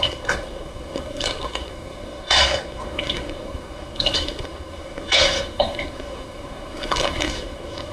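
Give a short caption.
A metal ladle clinks against a stainless steel pot as water is scooped out and poured into a bowl of flour.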